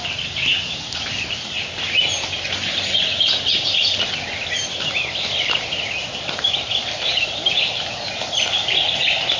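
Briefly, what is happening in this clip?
Small birds chirping and twittering continuously in the trees, a faint busy chorus of short calls.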